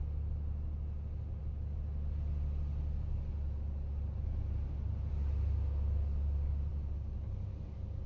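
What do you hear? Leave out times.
Truck engine running steadily under way, heard from inside the cab as a deep, even drone with road noise.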